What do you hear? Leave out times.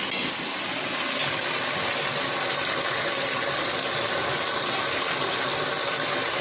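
Jackfruit stew simmering steadily in an aluminium pot on a gas burner while a metal spoon stirs it.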